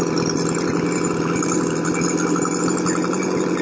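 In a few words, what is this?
model aircraft engine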